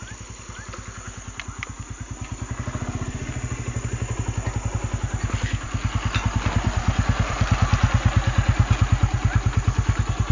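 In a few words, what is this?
motorcycle engine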